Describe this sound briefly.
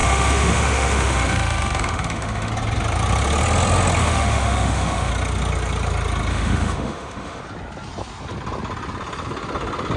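Tractor diesel engine running, its pitch rising and falling.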